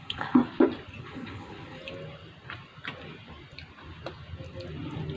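A ceramic coffee mug knocks down onto the table a little under half a second in, followed by scattered soft, wet clicks of chewing and eating by hand.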